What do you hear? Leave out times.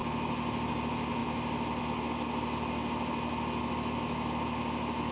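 Steady, unchanging hum with no voice, which starts abruptly out of dead silence: the livestream's audio has dropped the speaker while his phone's Wi-Fi signal is weak.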